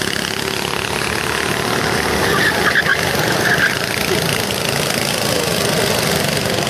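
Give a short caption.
Go-kart engines running as karts lap the circuit: a steady engine drone.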